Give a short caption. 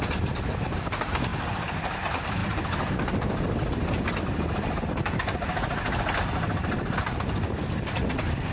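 A carriage of a small-gauge steam railway running along the track: a steady, loud running noise of wheels on rails, heaviest in the low end.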